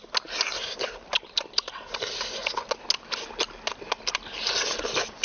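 Close-up wet chewing and lip-smacking as cooked octopus is eaten, an irregular run of short clicky smacks, several a second.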